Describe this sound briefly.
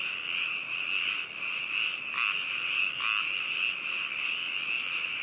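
A dense chorus of frogs calling steadily. A few nearer single calls stand out above it.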